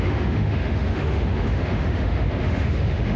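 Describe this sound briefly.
Indian Railways freight train of open box wagons rolling past a station platform: a steady rumble of wheels on the rails with a continuous fast clatter of wheel clicks.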